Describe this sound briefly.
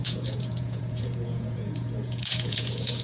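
Small plastic putty capsule and its packaging handled: scattered plastic clicks and light crinkles.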